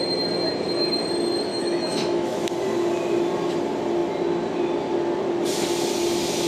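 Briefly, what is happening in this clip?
A JR West 113-series electric train standing at a platform with a steady hum.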